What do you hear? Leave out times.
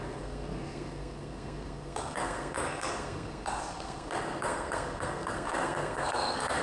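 Table tennis ball clicking off the players' bats and bouncing on the table in two faint rallies.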